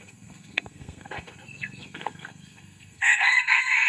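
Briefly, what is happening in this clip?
Red junglefowl in a cage calling.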